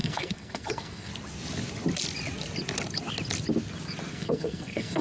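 Wooden fishing boat worked with long poles among lake reeds: irregular knocks of the poles and splashes of water, a dozen or so scattered strokes.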